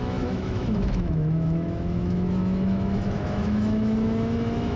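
Car engine running under load: the revs climb, drop sharply about a second in as at a gear change, then rise slowly again.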